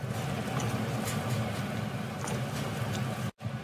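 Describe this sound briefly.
Pot of water at a rolling boil on the stove, bubbling steadily as ramen noodles cook in it.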